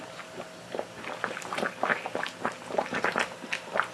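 Coconut milk heating in a wok around tilapia and vegetables, with irregular small pops and bubbling that grow more frequent after about a second, over a faint steady hum.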